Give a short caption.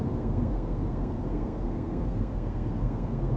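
Steady low road and engine rumble inside a moving car's cabin.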